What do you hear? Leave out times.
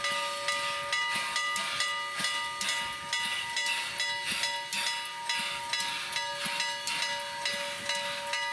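Vulcan-built 0-4-0T steam tank locomotive hissing steam, with several steady whistling tones and a fast, even beat running through the hiss.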